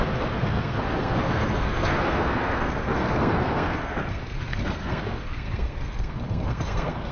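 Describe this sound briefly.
Wind buffeting the camera's microphone over the crunch and rattle of mountain-bike tyres rolling fast over loose rock and gravel on a descent.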